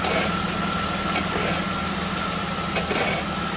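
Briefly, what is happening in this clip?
Jeep Wrangler YJ's engine running steadily at low revs as the truck crawls slowly over a rut.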